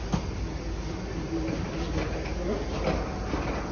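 Steady low rumble and clatter of passengers and wheeled carry-on bags moving along an airport jet bridge, with a couple of sharp clicks near the start and faint voices in the background.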